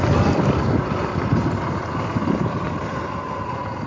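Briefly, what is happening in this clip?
Sur-Ron X electric dirt bike riding at speed: the electric motor's whine glides up and down in pitch with speed, over wind rushing on the microphone and rattles and knocks from the bike going over bumpy grass.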